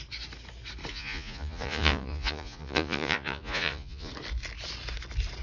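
Paper sketchbook pages rustling and crinkling as they are handled and turned, in short irregular rustles.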